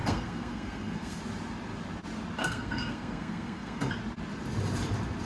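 Dishes clinking lightly as they are set into a dishwasher's wire racks, and the upper rack rolled back in, with a couple of louder knocks near the end.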